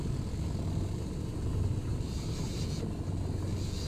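A boat's motor running steadily at trolling speed: a constant low drone with an even hiss of wind and water above it.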